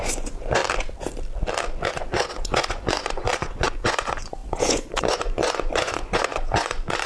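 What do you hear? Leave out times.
Chewing a mouthful of passion fruit seeds mixed with yogurt and red dragon fruit: a dense, continuous run of small crunches and crackles.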